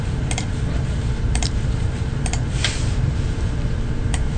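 Computer mouse button clicks, a few scattered sharp clicks, some in quick pairs like double-clicks, over a faint steady hum.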